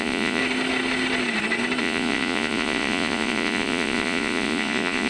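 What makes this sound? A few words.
mixer grinder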